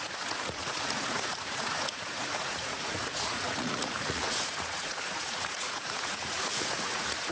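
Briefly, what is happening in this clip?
Heavy rain falling steadily.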